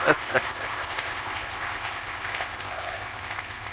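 Stand-up comedy audience applauding a punchline: a steady wash of clapping at an even level.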